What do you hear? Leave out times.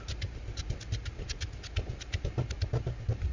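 Wooden pestle pounding in a clay mortar (Thai krok), crushing garlic, red chilies, coriander root and ginger into a paste.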